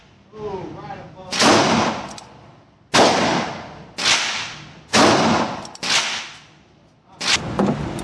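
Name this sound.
revolver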